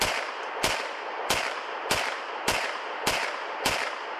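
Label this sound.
pistol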